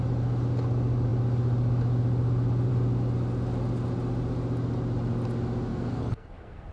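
Steady, loud marine engine hum with a low drone and even overtones, over water noise. It cuts off abruptly about six seconds in, leaving quieter wind and water.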